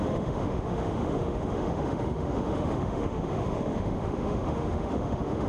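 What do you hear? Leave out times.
Steady wind rush over the microphone of a motorcycle-mounted camera riding at motorway speed, with the motorcycle's running and road noise underneath.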